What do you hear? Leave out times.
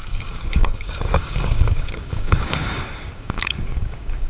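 Water sloshing and gurgling around a swimmer climbing the stern ladder of a half-sunken sailboat, with scattered sharp knocks of hands and feet on the ladder and hull, over a steady low rumble.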